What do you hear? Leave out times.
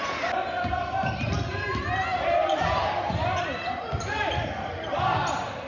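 Basketball game in a gym: a ball dribbling on the hardwood court under the chatter and shouts of the crowd and players.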